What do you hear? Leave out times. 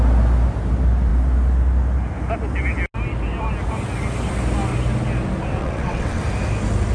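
Steady low rumble of vehicle engines and motorway traffic, with indistinct voices in the background.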